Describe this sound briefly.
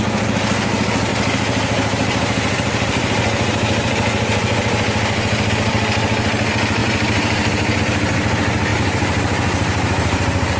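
An engine or motor running steadily at an unchanging speed, a constant low hum.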